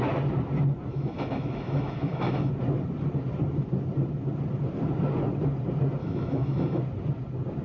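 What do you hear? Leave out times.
Electric train running under power, heard from the driver's cab: a steady low hum over wheel-on-rail rumble, with a few faint knocks.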